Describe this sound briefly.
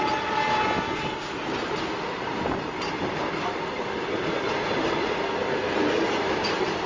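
BCNA covered freight wagons rolling past in a steady, loud rumble, wheels clacking over the rail joints.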